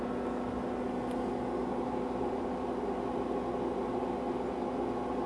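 IBM PC RT 6150 running its fans and power supply just after power-on: a steady drone with a low hum, while the machine runs its power-on self-test before the hard drive spins up.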